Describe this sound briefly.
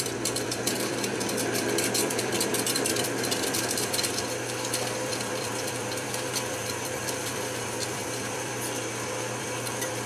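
Clicks and knocks of a large twist drill being fitted and tightened in a lathe's tailstock drill chuck.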